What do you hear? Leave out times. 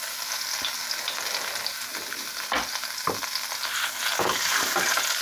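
Cooking oil sizzling in a nonstick frying pan, with sharp taps of utensils against the pan here and there.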